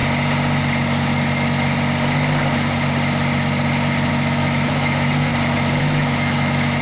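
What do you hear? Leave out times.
Kubota B2630 compact tractor's three-cylinder diesel engine running steadily as the loader-backhoe tractor drives along.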